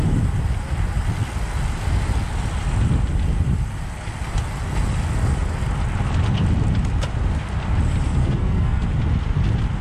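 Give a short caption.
Wind rushing over the microphone while a road bike is ridden at race speed.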